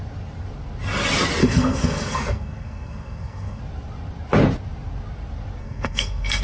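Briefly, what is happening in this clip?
Wooden table parts handled on a wooden tabletop.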